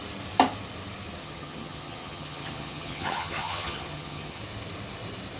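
Tomato and onion masala sizzling steadily in an aluminium pot. About half a second in, a steel spoon gives one sharp clink against the pot.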